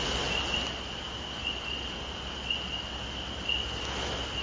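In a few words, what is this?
animal chorus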